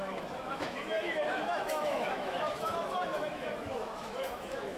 Taranto Market
WLD, Taranto, Market, Fadini, people, voices, traffic
Taranto, Italy, 11 July